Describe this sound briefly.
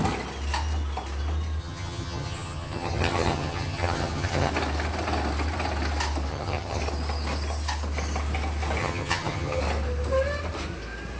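Autocar ACX garbage truck with a Heil Rapid Rail automated side-loader working the street: heavy engine running steadily, with air-brake hisses and some rising and falling whines.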